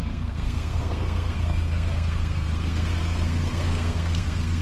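Engine idling steadily with a deep, even low rumble.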